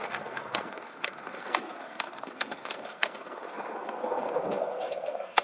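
Skateboard wheels rolling on concrete, a steady rough roll with a string of sharp clicks, swelling louder for a second or so past the middle.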